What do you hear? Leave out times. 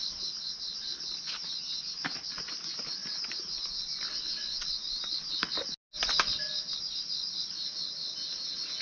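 Dense insect chorus: a steady, high, rapidly pulsing trill, with faint rustles and snaps of leafy branches being handled.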